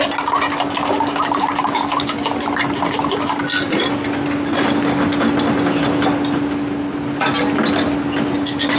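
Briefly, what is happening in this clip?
Dishes and metal utensils clinking and knocking in a restaurant kitchen, scattered irregular clatter over a steady low hum.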